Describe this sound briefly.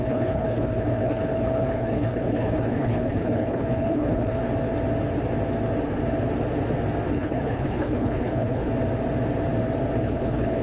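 A vehicle engine running steadily under way, a low rumble with a steady whine above it that sags slightly in pitch now and then.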